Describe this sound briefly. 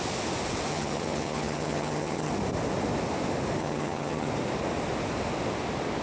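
Ocean surf: waves breaking along a sandy beach, a steady rushing wash of water.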